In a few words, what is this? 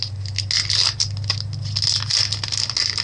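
foil wrapper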